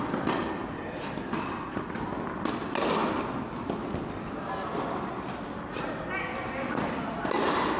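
Tennis balls struck by a racket and bouncing on an indoor court: several sharp pops a few seconds apart, each echoing in the hall.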